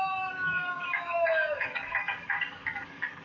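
A sumo yobidashi's drawn-out sung call of a wrestler's name, a long held note that slides down and ends about two seconds in. Scattered hand claps from the audience sound through the middle.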